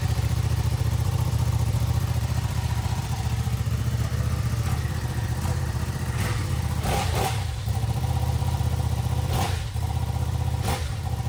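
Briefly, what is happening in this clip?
Ducati Panigale V2 twin-cylinder engine idling steadily.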